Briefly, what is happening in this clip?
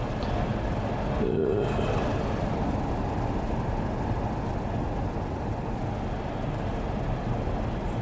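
Steady hum of room noise in a lecture room.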